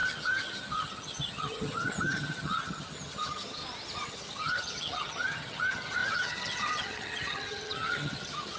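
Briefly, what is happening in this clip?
Dawn chorus of many birds, with dense, repeated short chirps throughout.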